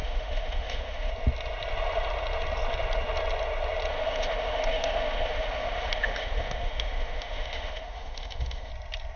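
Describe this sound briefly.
Muffled underwater sound through a submerged camera.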